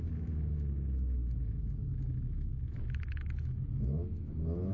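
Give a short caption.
Honda Civic Nouva's engine heard from inside the cabin, pulling hard up a steep climb. Its pitch rises and falls several times as the driver works down through the gears into first.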